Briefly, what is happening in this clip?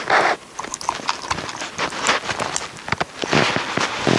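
Slime in a plastic tub being poked and stirred with a tool: irregular squelches, clicks and small pops at uneven intervals.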